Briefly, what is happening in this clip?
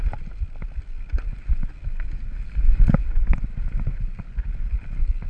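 Mountain bike descending rough rocky singletrack: wind rumbling on the microphone, with constant clatter and knocks as the tyres, chain and frame go over rocks and roots.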